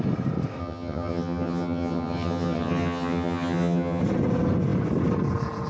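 Moki 250 cc five-cylinder radial engine with a three-blade propeller, driving a giant-scale RC Hellcat model in flight. It drones steadily and grows louder toward the middle as the model passes, its pitch dropping slightly. Wind buffets the microphone at the start.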